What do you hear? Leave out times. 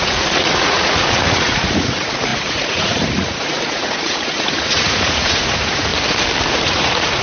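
Steady rain falling in a rainstorm: an even hiss with a few scattered drop ticks.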